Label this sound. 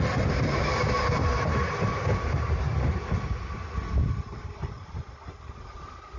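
train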